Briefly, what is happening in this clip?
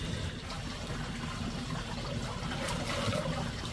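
Water splashing and trickling.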